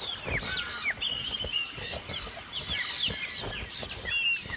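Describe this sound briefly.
Dense chorus of many birds chirping and whistling in short rising and falling notes, with a few rapid trills, over a steady high hiss of wetland ambience. Occasional soft low thumps are scattered through it.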